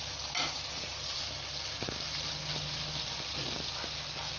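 Chicken pieces, tomatoes and spices sizzling in a frying pan while a metal slotted spatula stirs them. Two sharp metal clinks, one at the start and one about half a second in.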